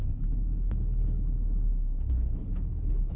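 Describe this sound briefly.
Volkswagen T3 van's engine running at low revs, heard from inside the cab as a steady low rumble.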